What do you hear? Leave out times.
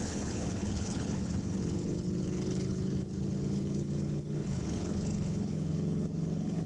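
Motorcycle engines running at highway cruising speed close by, a steady hum over road and wind noise.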